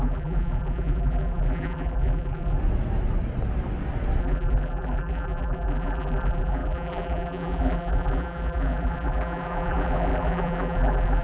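Outdoor street ambience: steady road traffic noise with a heavy low rumble throughout.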